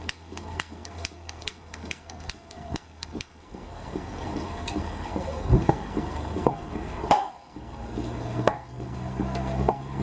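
Hydrogen-oxygen (HHO) gas from a water-electrolysis cell being lit where it bubbles out of a tube in a beaker of water. First comes a quick run of sharp clicks, about three a second, then a steady hiss of the burning gas broken by three louder pops.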